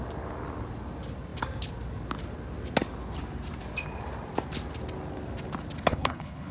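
Tennis rally on a wet hard court: about half a dozen sharp knocks of racket strings striking the ball and the ball bouncing, the loudest about two and a half seconds in and two close together about five and a half seconds in, over a steady low background noise. A brief shoe squeak on the court about three and a half seconds in.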